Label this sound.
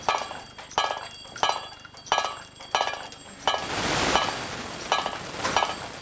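bell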